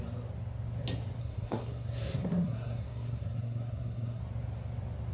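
A few light knocks and handling noises of a wooden rolling pin and dough on a stone counter, with a brief rustle about two seconds in, over a steady low hum.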